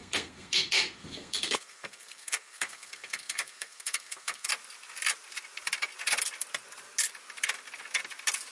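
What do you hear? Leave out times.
Plastic push-pin trim clips being prised out of a van's factory side-wall panel: a long run of sharp clicks and ticks.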